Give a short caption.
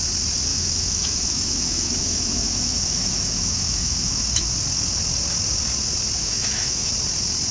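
Scattered light metal clinks and clicks as a folding camp grill's grate, fire plate and legs are taken apart and packed, a few in quick succession, over a steady high insect chorus.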